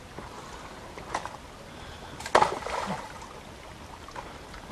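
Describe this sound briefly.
Small shallow stream running and trickling steadily, with a few short knocks and scuffs.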